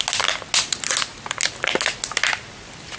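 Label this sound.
candy wrapper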